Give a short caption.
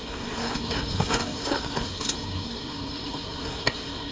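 Cordless drill driving a screw through a small wooden block into a wooden window sill.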